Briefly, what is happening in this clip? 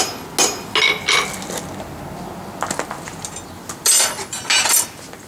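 Hand hammer striking a red-hot square bar of coil-spring steel on an anvil while drawing out an awl.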